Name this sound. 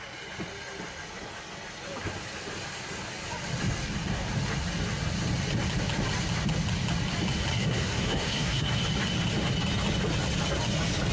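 steam train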